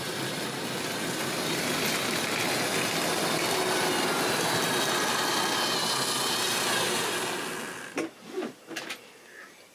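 Model railway train running past close by: the locomotive's motor and the wheels on the track make a steady rattling run that builds, peaks about six seconds in and fades away by eight seconds. A few short sharp clicks follow near the end.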